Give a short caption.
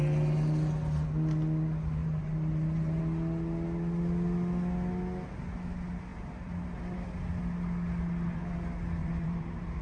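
Inside the cabin of a Toyota GR86 at freeway speed: its 2.4-litre flat-four drones steadily over tyre and wind noise, the engine note stepping up and down in pitch a few times as the throttle changes.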